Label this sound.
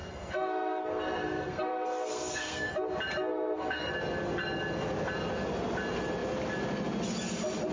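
train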